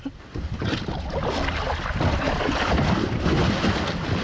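A large oilfish thrashing at the surface beside the boat, splashing and throwing up spray. The splashing starts about half a second in and goes on as a dense, irregular churn of water.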